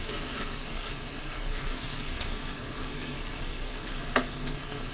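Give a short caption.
Saltfish and vegetables sizzling in a stainless steel sauté pan while a wooden spoon stirs them, the spoon knocking against the pan now and then.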